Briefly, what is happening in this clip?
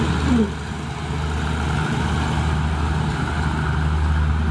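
Diesel railcar train running along the track with a steady low engine drone that slowly fades as it pulls away.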